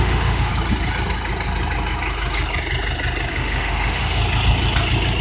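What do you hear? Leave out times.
Ursus C-385 tractor's diesel engine running steadily while driving the hydraulics that tip the loaded trailer.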